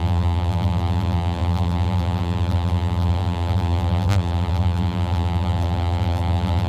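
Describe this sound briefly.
Cessna 150's Continental O-200 four-cylinder engine and propeller droning steadily in cruise flight, a constant low, even hum with no change in pitch.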